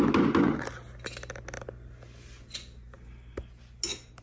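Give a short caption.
Claw hammer tapping a small fastener into a hole in a concrete wall: a quick run of about six sharp metal strikes, a few light clicks.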